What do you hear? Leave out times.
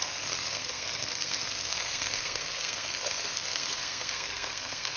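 Chopped fresh spinach sizzling in a hot frying pan as it is tipped in and stirred with a spatula.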